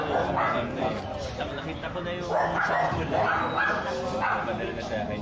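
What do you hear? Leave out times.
Several people talking at close range, in a lively back-and-forth conversation.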